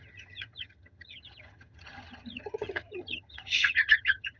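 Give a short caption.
Mixed bird calls from a coop of chickens and pigeons.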